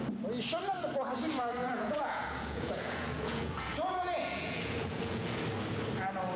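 Speech: voices talking in a large hall, indistinct and over a continuous hiss.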